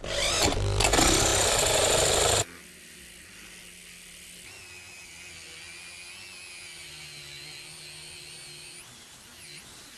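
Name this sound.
power drill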